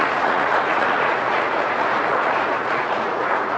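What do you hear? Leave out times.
Congregation applauding.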